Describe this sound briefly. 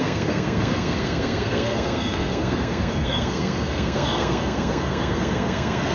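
Double-stack intermodal container train rolling past: steel wheels on the rails make a steady, loud noise.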